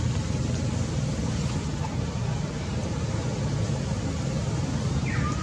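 Steady low outdoor rumble, with one short high squeak falling in pitch near the end.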